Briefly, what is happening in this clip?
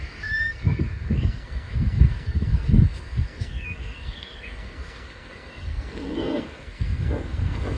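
Hippos calling in repeated deep grunting pulses, protesting at elephants in the river beside them. Small birds chirp over it.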